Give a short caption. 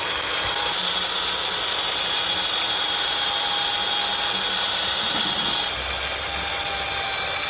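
The electric drum motor and gearbox of a Huina remote-control concrete mixer truck, running with a steady high-pitched whine and gear chatter as the drum turns to discharge concrete down the chute.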